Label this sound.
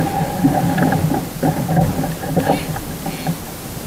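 fishing reel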